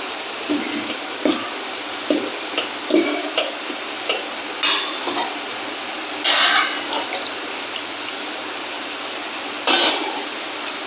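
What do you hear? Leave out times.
Metal spoon stirring melted jaggery into flour in a steel bowl, with scattered clinks and scrapes of the spoon against the bowl.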